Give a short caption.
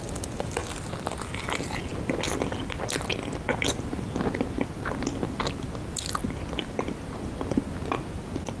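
A person chewing mousse cake right up against the microphone, with many sharp, irregular clicks through the chewing.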